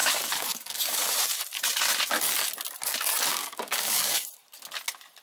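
Crumbled tempered safety glass from a smashed car rear window crunching and clinking as gloved hands sweep and push it out of the way, dying down about four seconds in.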